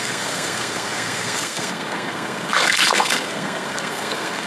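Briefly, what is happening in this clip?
Running river water, a steady rushing, broken by a few sudden sharp sounds.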